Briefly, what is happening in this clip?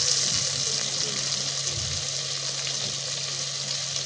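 Fish steaks frying in oil in an electric rice cooker's inner pot.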